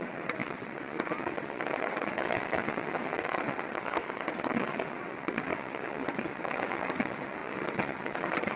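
Fireworks display going off: a dense run of sharp bangs and crackles from bursting shells, irregular throughout, over a steady noisy background.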